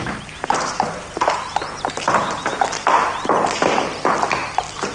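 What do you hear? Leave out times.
A horse's hooves clopping at a walk on a hard floor, in uneven hoofbeats.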